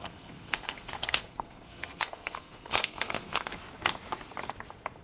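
Packaging rustling and crinkling by hand in short, irregular bursts as a rifle upper is unwrapped.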